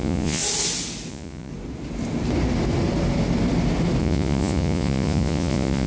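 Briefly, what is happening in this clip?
Long Island Rail Road M7 electric train pulling slowly into an underground station, a steady low rumble of wheels on rail.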